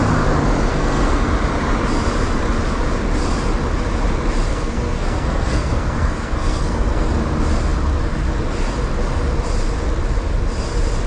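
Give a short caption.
Steady road noise while cycling in city traffic: a constant low rumble of wind and tyres with motor traffic around.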